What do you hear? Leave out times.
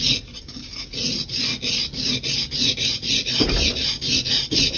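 Steel plane iron being rubbed back and forth on a coarse Norton sharpening stone, a fast, even run of gritty scraping strokes as a cambered scrub plane bevel is honed. The strokes come in three runs.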